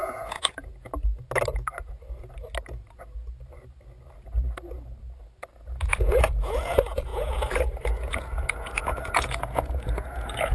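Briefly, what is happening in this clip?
Muffled water noise heard through a submerged camera housing as it is lowered into the sea.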